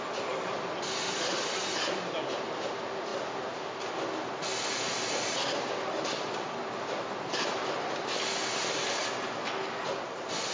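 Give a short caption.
Robotic car-body assembly line running.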